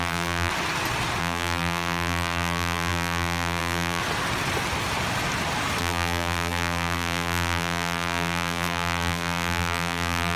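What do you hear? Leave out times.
Heavy rain pouring steadily onto roofs and a gravel roof, a loud even hiss with no break.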